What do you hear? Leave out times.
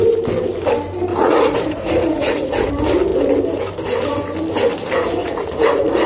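Steel spoon stirring thick tomato-onion masala gravy in a metal pan, with frequent clinks and scrapes of the spoon against the pan.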